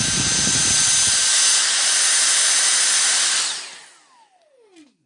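Dyson V6 Animal cordless vacuum running at max (turbo) power on a new replacement battery, a steady rush of air with a high whine. About three and a half seconds in it stops, and the motor's whine falls away as it spins down. A couple of small knocks come near the end.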